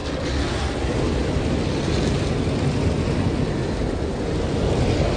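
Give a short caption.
PDQ ProTouch soft-touch car wash heard from inside the car's cabin: spinning foam brushes and water spray washing over the body and windows in a steady rushing with a low rumble.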